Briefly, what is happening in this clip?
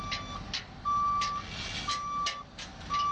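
Chevrolet C7500 dump truck's 8.1-litre V8 gas engine running.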